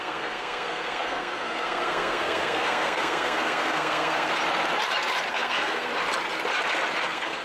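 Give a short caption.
John Deere 6150R tractor's six-cylinder diesel working under load as it pulls a four-furrow reversible plough, with the rush of turned soil and the plough clattering and clicking.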